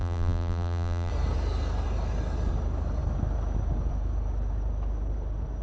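Low rumble of a heavy vehicle in street traffic, slowly fading away.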